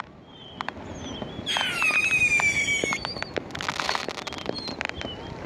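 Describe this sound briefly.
Fireworks being set off along a beach.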